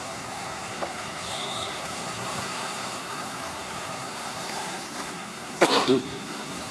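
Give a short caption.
Small sea waves lapping and washing on a sandy shore, a steady rushing wash.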